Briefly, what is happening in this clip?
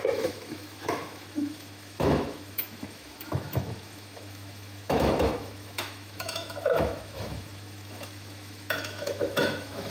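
Ground meat and onions sizzling in a nonstick frying pan.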